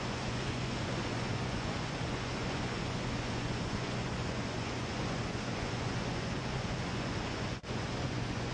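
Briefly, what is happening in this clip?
Loud steady rush of airflow over a wing-mounted camera in flight.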